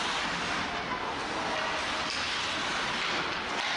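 Ice hockey skates scraping and carving across the rink ice in a steady hiss, with a couple of faint sharp knocks from sticks or the puck.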